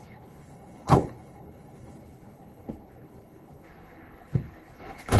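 Several sharp knocks and bumps, the loudest about a second in. Near the end comes a longer clatter as an interior door with a round metal knob is opened.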